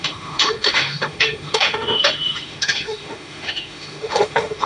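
Plastic headlight visor of a Hero Glamour motorcycle being handled and worked off its mounts: a run of irregular sharp plastic clicks and knocks, loudest about a second in and clustering again near the end.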